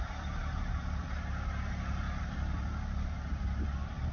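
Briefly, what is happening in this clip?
Wind rumbling on a phone microphone outdoors, with a faint rustle of leafy plants being handled.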